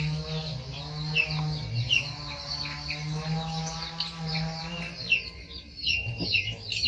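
Small birds chirping, faint, with short high calls repeating about twice a second, over a low steady hum that stops about two thirds of the way through.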